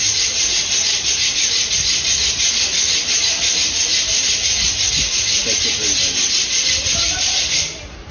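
A steady, rhythmic rasping hiss, pulsing about four times a second, that cuts off abruptly near the end.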